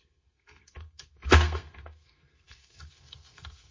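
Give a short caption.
Light metallic clicks and taps of hand work on the rocker-arm assembly and its bolts on a 250 cc Shineray ATV cylinder head.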